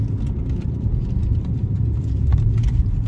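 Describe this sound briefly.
Steady low rumble of a car's road and engine noise heard from inside the cabin while driving.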